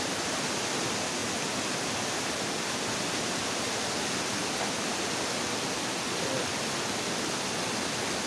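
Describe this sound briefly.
Steady rush of a rocky river flowing over rapids, an even noise of water without breaks.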